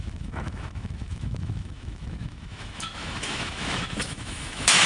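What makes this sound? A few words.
mortar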